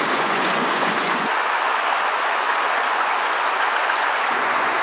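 Shallow creek rushing over stones, a steady rush of running water; its lower rumble drops away about one and a half seconds in and comes back near the end.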